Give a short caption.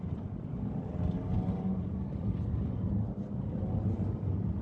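Car engine and road noise heard from inside the cabin while driving: a steady low hum that stays even throughout.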